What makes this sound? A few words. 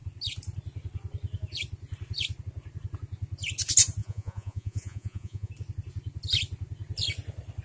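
budgerigar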